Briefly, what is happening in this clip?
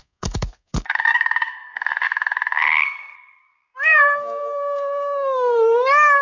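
A string of different wild-animal calls edited back to back.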